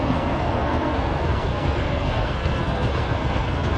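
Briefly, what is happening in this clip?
A train passing close by.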